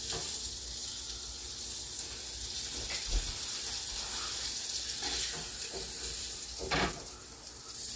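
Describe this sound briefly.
Food sizzling faintly and steadily in a frying pan.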